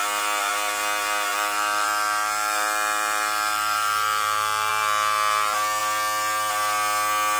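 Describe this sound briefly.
Philips corded electric hair clipper buzzing steadily as it cuts hair around the ear.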